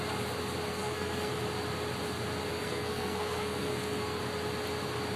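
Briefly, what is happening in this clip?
Glassblowing furnace and its air blower running: a steady rushing noise with a constant mid-pitched hum.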